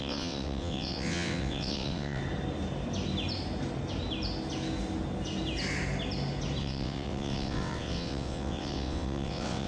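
Small birds chirping over and over, short high chirps falling in pitch, several a second and often in pairs, over a steady low hum.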